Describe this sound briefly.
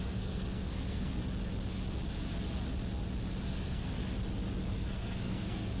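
Motorboat engine running steadily at speed, a constant loud drone with one steady low hum, mixed with rushing water from the wake and wind buffeting the microphone.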